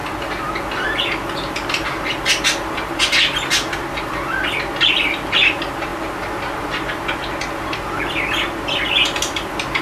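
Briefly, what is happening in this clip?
Budgerigars chirping and chattering in their cage: short twittering calls come in quick, irregular runs throughout. There are a few sharp clicks.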